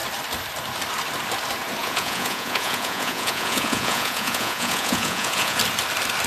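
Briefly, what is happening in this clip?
Model freight train, a locomotive hauling a long rake of hopper wagons, running past on the layout's track: a steady rolling rattle full of small clicks from the wheels on the rails.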